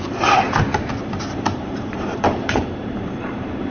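Light handling sounds as a hand takes a VooPoo Drag vape mod from its boxed foam insert: a soft rustle and a few sharp little clicks and taps, spread over a few seconds.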